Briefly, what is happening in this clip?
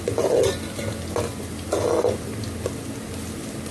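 Sliced onions frying in oil in an aluminium pot as they brown, with a steady sizzle. A spoon stirs them, scraping and knocking against the pot at irregular moments.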